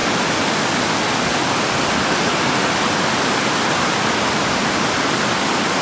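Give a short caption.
Water pouring over a stepped stone weir: a steady, even rushing hiss that does not change.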